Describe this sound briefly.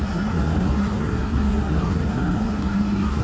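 A car idling, heard from inside the cabin as a steady low hum that does not change.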